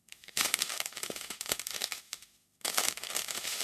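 Small clear plastic sachets of round diamond-painting drills crinkling as they are handled, in two stretches with a short break about two and a half seconds in.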